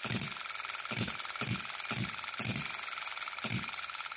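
OKMO B01 model hit-and-miss engine, a 3.4 cc four-stroke petrol engine, running: sharp firing pops about twice a second with a few longer gaps between hits. Each is a long, powerful hit, with the ignition now timed to fire just after top dead centre.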